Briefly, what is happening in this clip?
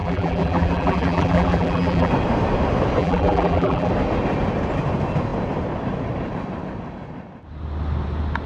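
Pikes Peak Cog Railway rack railcar running on the cog line, with a steady low engine drone and the rumble of wheels on rails and points, and a couple of sharp clicks.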